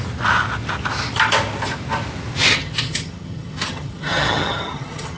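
Scattered light clicks and taps over a low steady hum, with a short soft rush of noise about four seconds in.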